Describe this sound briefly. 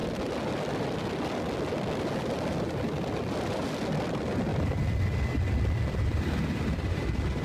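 Helicopter engine and rotor noise mixed with wind rushing past an open cabin window, loud and steady throughout.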